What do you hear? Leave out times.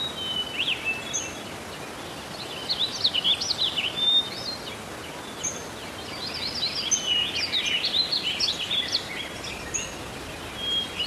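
Several birds chirping and singing in quick, varied high phrases over a steady background hiss.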